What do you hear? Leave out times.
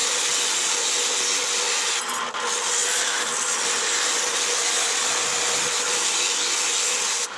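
Table saw running while a strip of aluminum hood panel is trimmed on it: a steady, loud cutting noise.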